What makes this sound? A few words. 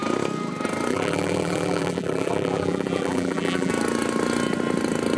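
model airplane engine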